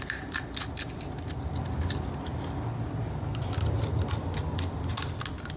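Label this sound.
handling noise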